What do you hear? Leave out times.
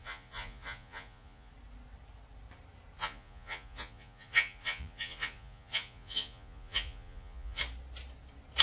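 Hand-fastening hardware in a wooden table pedestal.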